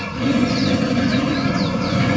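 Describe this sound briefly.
Redcat Gen8 Scout II RC crawler's electric motor and gears whining steadily under load as it wades through deep creek water, dropping out briefly several times.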